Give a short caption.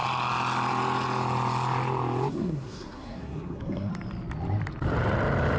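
Formula Offroad hillclimb car's V8 engine at high revs, its pitch repeatedly climbing and falling as the throttle is worked.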